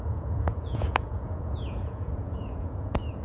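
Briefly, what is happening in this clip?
Outdoor morning ambience: small birds giving short falling chirps again and again over a steady high insect whine and a low rumble.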